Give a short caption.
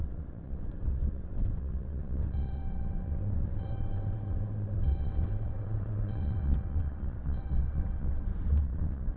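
Dodge Caravan minivan driving slowly, heard from inside the cabin: a steady low engine and road rumble.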